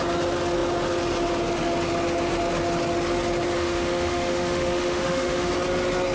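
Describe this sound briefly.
A tractor and a Claas self-propelled forage harvester running steadily while chopping standing corn, heard from inside the tractor cab: an unbroken machine drone with a steady humming tone.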